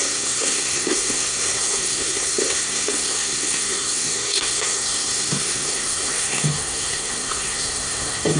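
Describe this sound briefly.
Thin stream of water running from a mixer tap into a ceramic wash basin: a steady hiss, with a few faint clicks and knocks scattered through it.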